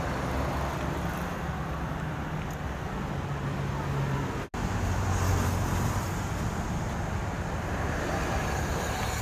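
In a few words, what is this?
car engine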